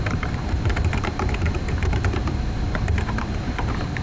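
Typing on a computer keyboard: a quick, irregular run of key clicks as a short line of text is entered.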